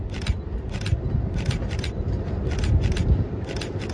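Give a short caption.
A Class 90 electric locomotive approaching and running past at low speed, its rumble and rush rising steadily as it nears.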